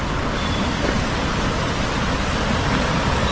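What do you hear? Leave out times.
Rushing water.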